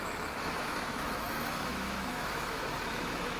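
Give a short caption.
Steady traffic noise of a city street, an even rush of passing and running vehicles.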